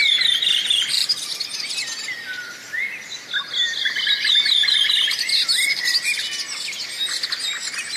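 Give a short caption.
Birdsong.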